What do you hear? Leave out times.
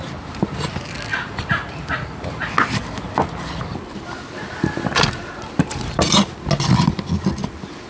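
Cleaver chopping vegetables on a thick round wooden chopping board.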